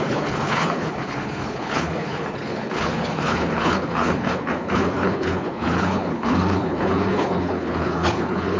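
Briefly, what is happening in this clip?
Timberjack cable skidder's diesel engine running.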